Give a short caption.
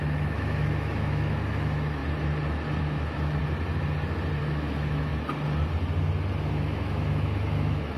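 Diesel engines of a Komatsu WA100 wheel loader and a dump truck running steadily.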